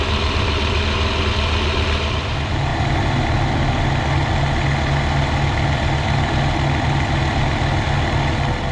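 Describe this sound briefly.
WWII fighter piston engines heard from inside the cockpit in flight, a loud steady drone with propeller noise.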